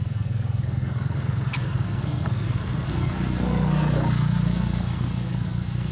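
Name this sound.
vehicle engine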